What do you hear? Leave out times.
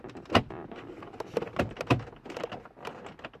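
Plastic centre-console trim being worked back into place by hand, with a run of clicks, knocks and rattles.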